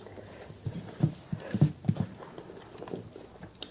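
People chewing and smacking their lips while eating rice and chicken gravy with their hands: faint, irregular short clicks, bunched together in the middle.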